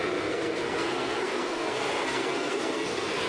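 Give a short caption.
Freight train of covered hopper wagons behind a class 182 electric locomotive passing close by.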